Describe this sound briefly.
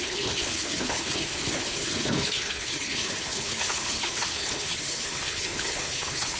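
Water running steadily from a tap into a sink while hands are rinsed under it, with a few faint knocks.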